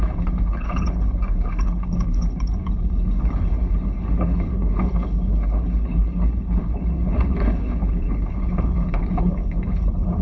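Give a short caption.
Electric trolley car running along the track, heard on board: a steady rumble of wheels on rails and motors with scattered sharp ticks.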